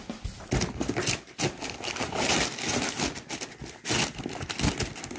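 Paper rustling and crinkling as a shoe is handled in its tissue-lined cardboard box, with irregular louder crackles.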